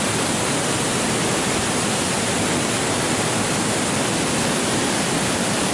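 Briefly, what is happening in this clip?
A cascading waterfall in heavy flow, water pouring over the rock face and crashing into the pool below in a loud, steady rush.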